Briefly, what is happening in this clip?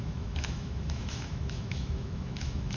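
Bare feet scuffing, sliding and stepping on a hardwood floor.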